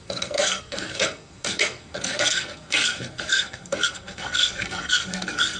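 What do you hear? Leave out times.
A metal spoon stirring soaked toor dal in water inside a pressure cooker pot, clinking and scraping against the pot's sides and bottom in quick, irregular strokes.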